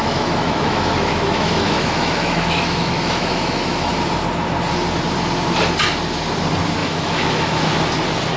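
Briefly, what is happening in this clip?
Fishing boat's engine running steadily, with occasional clanks and knocks of cages and gear being handled on deck.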